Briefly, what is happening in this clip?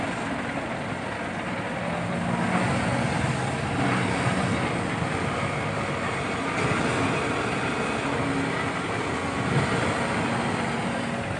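Diesel engines running as a Sumitomo SH130 hydraulic excavator works beside a dump truck, the engine note shifting in pitch now and then, with a few sharp knocks.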